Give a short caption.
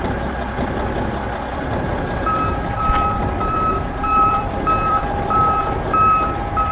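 A motorised mini toy tractor runs with a steady motor whine.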